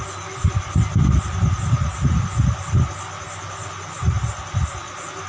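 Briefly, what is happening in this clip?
Ballpoint pen writing on paper, heard as soft irregular low taps and knocks through the desk. A high, evenly pulsing insect chirp runs steadily in the background.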